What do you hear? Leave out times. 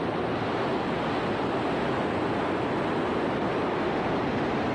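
Ocean surf breaking on a rocky shore, a steady, unbroken wash of noise.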